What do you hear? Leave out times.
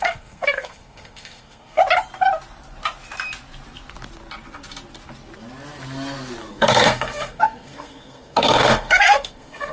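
Fast-forwarded sounds of fitting a mortise lock and lever handle: a string of short, high, squeaky chirps and clicks.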